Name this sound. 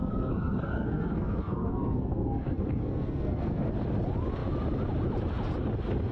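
police siren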